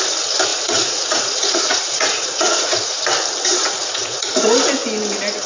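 Sliced onions frying in hot oil in a kadhai, sizzling steadily, while a spatula stirs them with repeated scraping strokes against the pan.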